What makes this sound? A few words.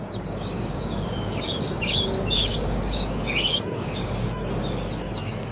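birds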